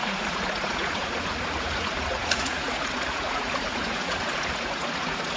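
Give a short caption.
Water rushing steadily through a breached beaver dam. A few sharp knocks stand out.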